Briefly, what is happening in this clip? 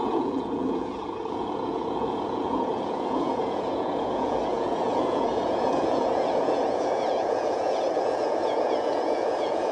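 Remote-control scale dump truck running.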